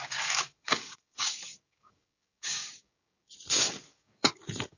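Short scratchy rustling noises on paper, about seven of them, each brief and separated by complete silence. They fit a ballpoint pen scratching across a sketchbook page in small strokes.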